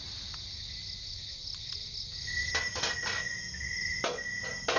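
Steady, high-pitched chorus of night insects. From about halfway a second, lower insect trill joins in, along with a run of sharp knocks and cracks from dry firewood sticks being handled and broken.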